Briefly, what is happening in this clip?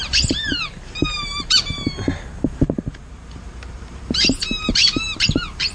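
A dog chewing a rubber squeaky toy: quick runs of high squeaks in about five bursts.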